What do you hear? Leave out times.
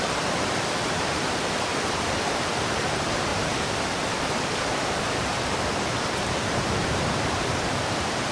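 Heavy rain pattering steadily on a river's surface, an even hiss.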